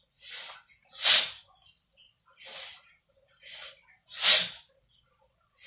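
A man's breathing in a qigong breathing drill: two short inhales followed by one sharp, loud exhale, the pattern done twice, with a third round starting near the end.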